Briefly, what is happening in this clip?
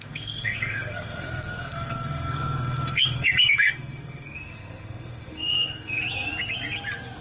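Red-whiskered bulbul singing.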